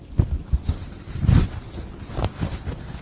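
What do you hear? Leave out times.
Small glass items being handled on a table.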